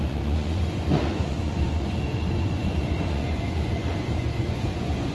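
Steady low rumble of background noise in a large warehouse, with a single brief knock about a second in.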